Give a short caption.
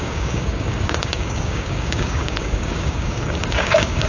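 Wood fire crackling under a wok, with sharp irregular pops and snaps over a faint steady background.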